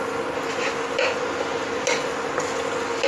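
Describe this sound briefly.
Metal spatula knocking and scraping against a kadhai while stirring grated carrot halwa that is being roasted in ghee, the water having cooked off.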